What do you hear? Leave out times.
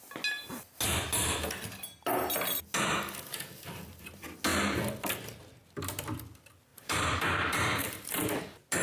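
Claw hammer driving a pry bar into a plywood-and-lumber shipping crate to pry it apart: clusters of sharp knocks.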